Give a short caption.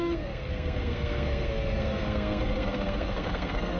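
Ported two-stroke sport ATV engine with an aftermarket expansion-chamber pipe, running under way with the revs rising and falling.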